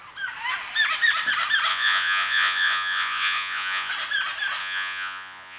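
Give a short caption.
White-tailed black cockatoos calling.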